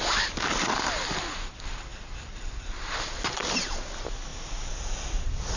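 Handling noise: a winter jacket rustling as an arm moves, with two sharp clicks, one about a second in and a louder one a few seconds later.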